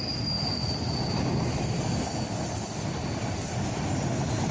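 Freight train of autorack cars rolling past: a steady rumble of wheels on rails, with a thin high squeal over it that dims about halfway through.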